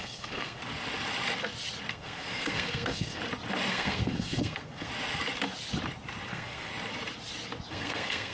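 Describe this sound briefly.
Sewer inspection camera's push cable being pulled back out of the line and onto its reel, making irregular clicks and rattles over a scraping hiss.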